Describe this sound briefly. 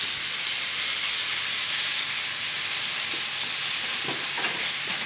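Pork ribs sizzling steadily in a little olive oil in a frying pan over a gas flame.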